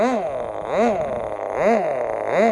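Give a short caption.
MP-JET .061 model aircraft engine running on a hand-held RC plane.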